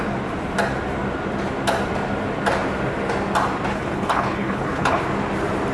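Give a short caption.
AgustaWestland AW139 twin-turbine helicopter hovering, heard from a distance.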